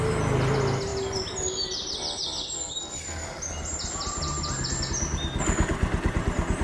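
Motorcycle engine running as the bike rolls up slowly, then idling with even low pulses from about five seconds in. Birds chirp in quick repeated high trills throughout.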